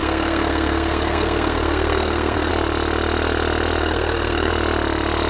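The Rapidity 150cc quad's GY6 single-cylinder four-stroke engine running at a steady throttle as the quad rolls along, its note holding even throughout.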